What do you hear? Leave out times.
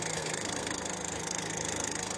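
Steady machine hum of a solar-panel cleaning rig at work: the Solarcleano F1 robot's rotating brush running over the panels along with the water pump feeding its hose.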